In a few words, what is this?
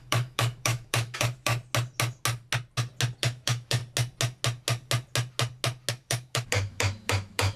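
hammer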